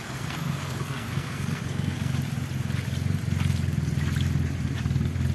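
1985 Honda Civic Wonder's inline-four engine running at a steady idle, its low hum growing a little louder in the second half.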